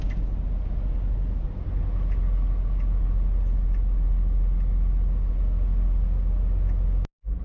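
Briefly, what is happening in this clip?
Scania S 680's V8 engine running with road noise, heard from inside the truck's cab.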